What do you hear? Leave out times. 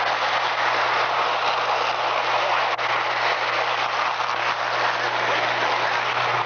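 Steady, loud roaring hiss of a sustained electrical arc and fire at a power substation, with a low hum underneath, from a short-circuit fault on the lines feeding the transformer bank.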